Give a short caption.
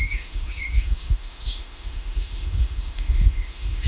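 Garden birds calling in many short chirps and brief whistles, over an uneven, gusting low rumble of wind on the microphone.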